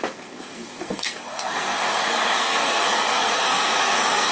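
A few light clicks and knocks, then a handheld electric heat gun is switched on about one and a half seconds in and runs with a steady blowing rush of air.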